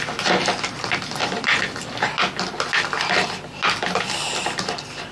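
Plastic toy spoon knocking and scraping against the inside of a plastic toy bowl as it is stirred: irregular clicks, about two a second.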